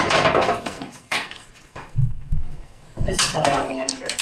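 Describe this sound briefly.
Handling noise from a new door being fitted to a Can-Am Maverick X3 side-by-side.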